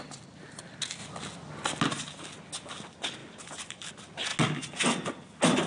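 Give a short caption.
Basketball bouncing on an asphalt driveway.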